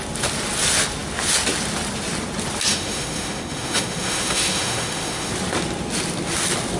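Dry leaves and brush rustling as a hand tool is worked at the edge of a sidewalk, with two sharp knocks about three seconds apart.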